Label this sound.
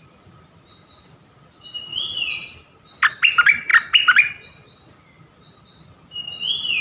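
bulbul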